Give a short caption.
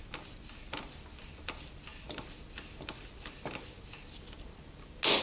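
Small hand pump being worked on a bicycle tyre valve in the rubber stopper of a glass flask, pushing air in with faint clicks and a soft high squeak on the strokes.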